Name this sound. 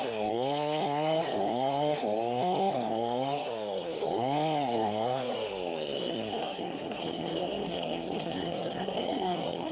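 chainsaw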